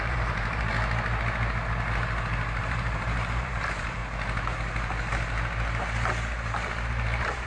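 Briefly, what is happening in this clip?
Small farm tractor's diesel engine running at low revs as it drives over forest ground.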